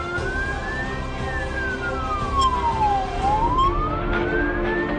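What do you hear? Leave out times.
Fire engine's wail siren on an emergency run.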